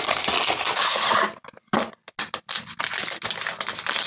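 Cardboard cornstarch box being torn and pried open at its top flap: a rough tearing rasp for about the first second and a half, then a run of small clicks and crackles as the cardboard flaps are worked.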